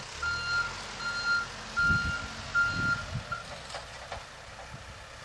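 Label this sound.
reversing alarm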